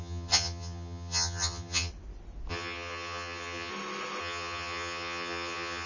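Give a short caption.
A few sharp clicks over a low rumble.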